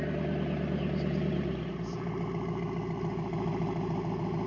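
Car engines running at a drag strip. About two seconds in, a Cadillac CTS sedan's engine is heard idling up close with a steady, pulsing beat.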